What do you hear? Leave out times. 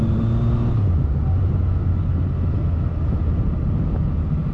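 Yamaha MT-09 Tracer's three-cylinder engine pulling up through the gears.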